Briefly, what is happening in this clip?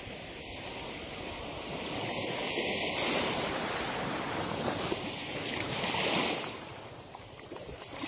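Sea surf washing onto a sandy beach, swelling and easing in surges, with wind buffeting the microphone.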